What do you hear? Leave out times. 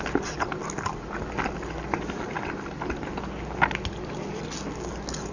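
Close-miked biting and chewing of pan-fried Spam slices with rice. Many small mouth clicks run throughout.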